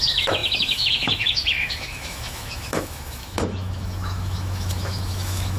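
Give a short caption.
About six sharp clicks, irregularly spaced.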